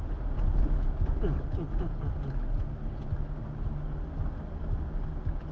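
Off-road vehicle driving slowly over a dirt trail, heard from inside: a steady low engine and tyre rumble with scattered clicks and rattles as it rolls over the rough ground.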